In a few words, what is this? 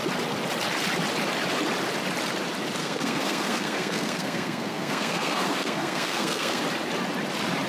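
river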